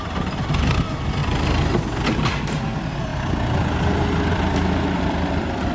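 Four-wheel-drive farm tractor's diesel engine running steadily under load as it pushes mud with its front blade, with a few short knocks scattered through.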